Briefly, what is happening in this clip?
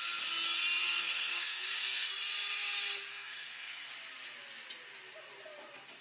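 Handheld angle grinder cutting through a ceramic wall tile.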